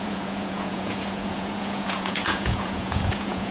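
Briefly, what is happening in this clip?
Light handling of a clear plastic drill-bit case.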